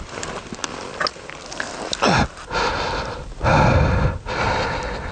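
A helmeted rider breathing hard in and out close to the microphone, a run of long breaths with short gaps between them, as he catches his breath after a crash. A short falling sigh comes about two seconds in.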